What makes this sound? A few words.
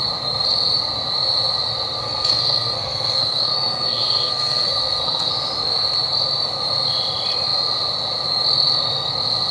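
insects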